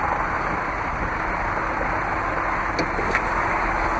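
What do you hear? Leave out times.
Ford Flex power liftgate opening: a faint motor hum under steady outdoor background noise.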